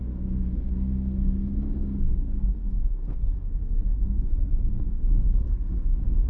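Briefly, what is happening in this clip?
Engine and low road rumble of a vehicle being driven, heard from inside the cabin.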